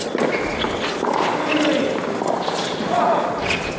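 Tennis ball struck by racquets in a rally: a serve, then returns, three sharp hits about a second apart.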